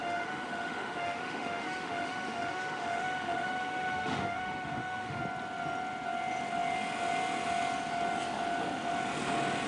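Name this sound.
level crossing alarm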